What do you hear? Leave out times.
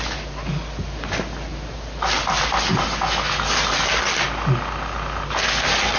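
A cat's paws scratching and batting at a crinkly play mat: rustling crackle that comes in about five bursts, with short quiet gaps between them.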